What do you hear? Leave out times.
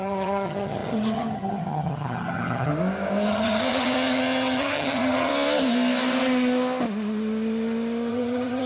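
Rally cars on a special stage at racing speed, engines revving hard. The pitch climbs through the gears and drops sharply on the downshifts, over and over.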